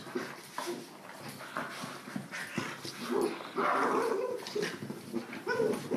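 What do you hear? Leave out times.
Soft coated wheaten terriers at play, giving repeated short yips and whimpering sounds mixed with frequent sharp clicks.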